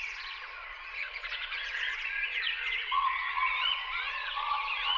Warburg Nature Reserve, Henley-on-Thames, UK - Before the Dawn Chorus and beyond. Part 1
I made a similar recording in the same spot a year ago and wanted to compare the two bearing in mind the C19 lockdown. There are hardly any planes and the roads are a lot quieter. Sony M10